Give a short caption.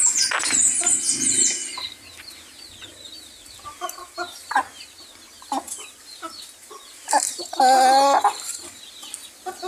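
Free-range hens and roosters clucking on and off.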